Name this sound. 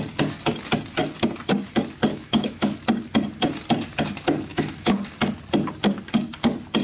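frost scraping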